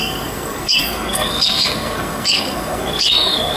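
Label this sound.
songbird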